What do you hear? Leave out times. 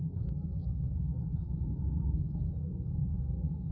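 Mountain stream heard underwater: a steady low rumble of rushing current through a submerged camera, with a few faint ticks scattered through it.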